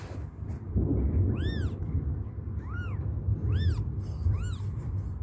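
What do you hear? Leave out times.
Newborn kittens mewing.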